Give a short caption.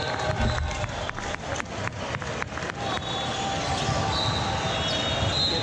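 Echoing gym ambience during a volleyball match: a steady babble of voices and shouts, balls being struck and bouncing, and short high squeaks of sneakers on the hardwood floor.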